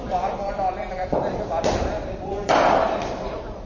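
Cricket ball and bat in an indoor net: a thud about a second in, then two sharp cracks, the last and loudest one echoing through the hall. Voices chatter in the background.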